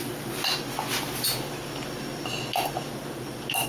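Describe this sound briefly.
A baby sucking and swallowing from a plastic sippy cup.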